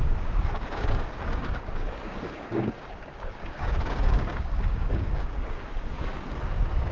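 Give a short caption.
Wind buffeting the microphone over water rushing and splashing against a catamaran's hulls as it sails.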